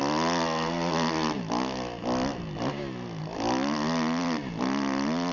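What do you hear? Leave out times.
Kawasaki KX 250F four-stroke single-cylinder motocross engine running hard, heard close up from the bike. Its pitch climbs and drops again and again as the throttle opens and closes and the gears change.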